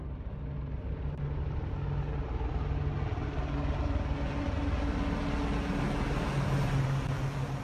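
Westland Sea King helicopters flying overhead: a steady rotor and turbine roar that grows louder as they approach and pass close.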